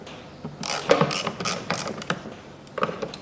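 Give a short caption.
A ratcheting driver with a Torx T25 bit backing out the air filter housing screws on a Peugeot 408's 1.6 EP6 engine: rapid clicking in repeated bursts.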